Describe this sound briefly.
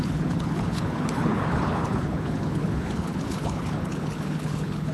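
Outdoor waterside ambience: wind and choppy open water.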